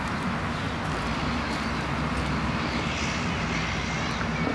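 Homemade wind-powered instrument with its propeller turning in the breeze, giving a steady whirring rumble mixed with wind noise on the microphone.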